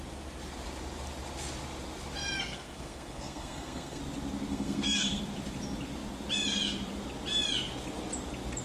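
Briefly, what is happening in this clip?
Wood ducks calling.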